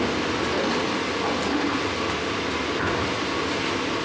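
Steady rushing of a blacksmith's forge fire under its air blast while the steel heats, with a few light metallic clinks of tools.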